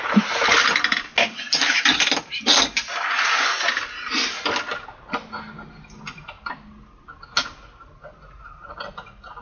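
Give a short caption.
Hands fitting small parts at the hub of a Mr. Christmas carousel's rotor assembly.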